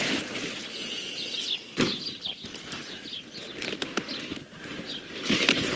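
Rhubarb stalks being gripped and pulled from the crown by hand, the big leaves rustling. There is one sharp snap about one and a half seconds in.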